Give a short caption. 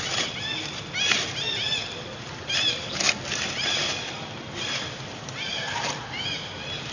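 Long-tailed macaques calling.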